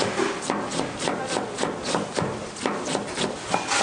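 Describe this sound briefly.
Chef's knife chopping shredded cabbage on a plastic cutting board: a rapid, steady run of blade strokes knocking on the board.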